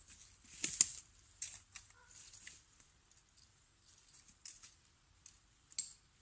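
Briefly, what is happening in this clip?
Scattered rustles and crackles of a poncho tarp being handled on its ridgeline cord, mixed with footsteps on the forest floor.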